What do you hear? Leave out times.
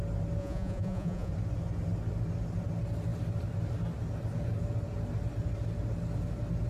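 Bombardier Innovia APM 100 people-mover car running along its concrete guideway on rubber tyres, heard from inside the car.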